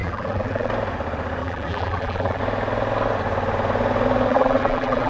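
Honda Africa Twin motorcycle engine running steadily with an even pulse, its sound swelling slightly toward the end.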